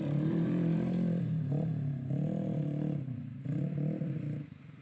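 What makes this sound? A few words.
motorcycle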